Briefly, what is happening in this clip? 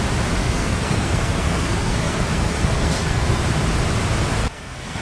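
Steady rushing of water, heard as an even hiss with a deep rumble.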